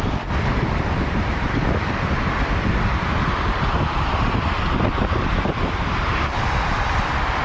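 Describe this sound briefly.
Steady wind rush buffeting the microphone of a camera carried on a moving road bicycle.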